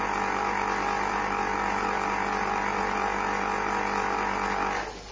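Electric lever-press citrus juicer running, its motor spinning the reamer cone with a steady hum as a lemon half is pressed down onto it. The motor cuts off suddenly about five seconds in as the lever is released.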